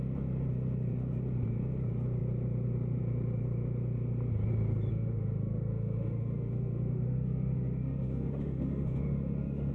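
Bajaj Dominar 250's single-cylinder engine running steadily at a near-constant pitch.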